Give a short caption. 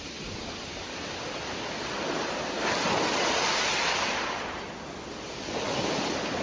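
Underwater sound of a scuba diver breathing.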